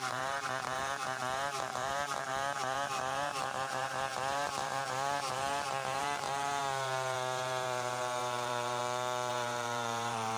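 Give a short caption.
Stihl 070 two-stroke chainsaw ripping lengthwise through a coconut log, freehand milling.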